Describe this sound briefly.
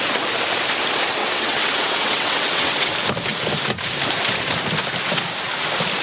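Water rushing and splashing in salmon-farm tanks, with water pouring in from pipes in a steady, loud hiss.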